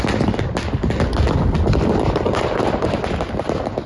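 Diwali firecrackers exploding on the street: a fast, irregular run of sharp bangs and cracks, several a second, over a low rumble.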